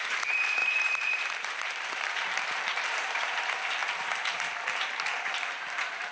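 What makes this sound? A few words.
applause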